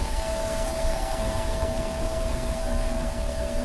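Steady meditation drone of several sustained, bell-like tones held at an even level; a new, stronger tone comes in about half a second in.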